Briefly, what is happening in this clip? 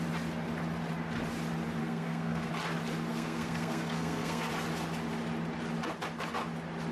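Play sand pouring from its bag into a plastic kiddie pool, a steady hiss over a constant motor hum.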